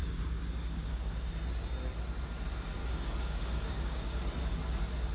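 Steady low rumble of the passenger ship KM Lawit under way at sea, with a faint high steady whine over it.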